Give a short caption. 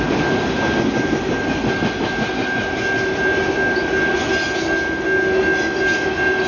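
Freight train's autorack cars rolling past: a steady rumble of steel wheels on rail with a constant high ringing tone held throughout, and a few clicks as the wheels cross rail joints.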